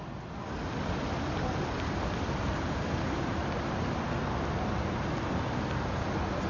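City street traffic: a steady rush of passing vehicles at a busy crossing, which gets louder about half a second in.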